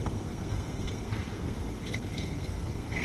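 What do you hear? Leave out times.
Hands handling the hard plastic case of Apple EarPods.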